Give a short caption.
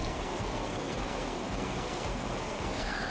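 Mountain stream water running steadily.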